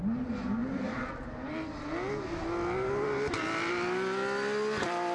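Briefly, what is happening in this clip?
Rally cars at full speed on a tarmac stage, one after another, among them a Porsche 911 GT3's flat-six. The engine pitch climbs and drops again and again with gear changes and lifts off the throttle, and the sound changes abruptly several times as one car gives way to the next.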